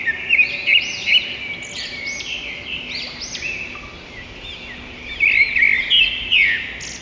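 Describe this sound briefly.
Birds chirping in repeated bursts of short, high chirps, over a faint steady low hum.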